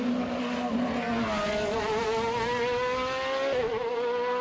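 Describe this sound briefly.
Racing car engines at full throttle on a hill climb course. First a saloon race car changes down through its gears with the pitch stepping lower.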